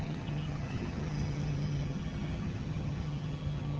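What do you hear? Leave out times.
Steady rush of wind and road traffic noise heard from a moving two-wheeler in city traffic.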